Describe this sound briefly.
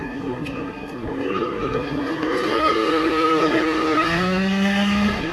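Racing mower's 488 two-stroke twin engine revving under throttle.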